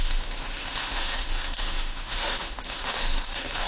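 Silver foil trading-card pack wrappers crinkling and crumpling as hands tear them open, an irregular crackly rustle with sharper crackles about three seconds in and again near the end.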